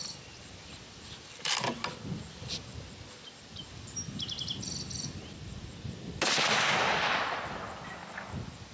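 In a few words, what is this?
rifle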